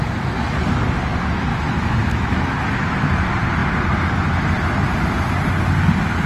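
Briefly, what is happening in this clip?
Nova Bus LFS city bus pulling up to the curb and running at the stop, over steady road traffic noise.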